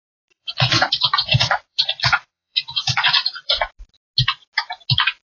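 Typing on a computer keyboard: quick runs of key clicks starting about half a second in, in short groups with brief pauses between them, stopping near the end.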